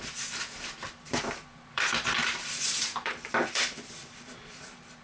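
Samsung Galaxy Watch 3 handled as it is lifted out of its box and set down on a table: a few brief rustles and scrapes, a longer scraping rub in the middle, and a sharp clack about three and a half seconds in, the loudest sound.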